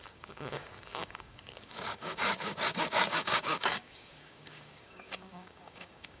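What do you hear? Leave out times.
Knife tip scraping and twisting into a split piece of wood, carving a divot for a bow-drill spindle in a bearing block.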